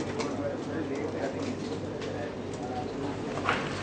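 A bird cooing, pigeon-like, against faint background voices, with a few small scattered clicks.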